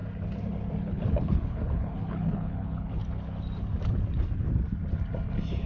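A boat's motor running steadily at low speed, a constant low hum, with wind rushing on the microphone.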